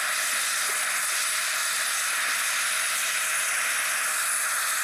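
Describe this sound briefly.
Turbine engine of a large radio-controlled scale Bell 412 model helicopter running with a steady whine over the whoosh of its spinning rotor blades, as the model lifts off the grass and hovers low.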